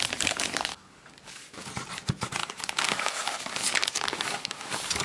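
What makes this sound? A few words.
plastic bag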